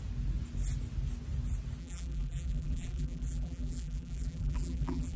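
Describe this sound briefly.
Fingernails and a plastic pick comb scratching through short hair on the scalp.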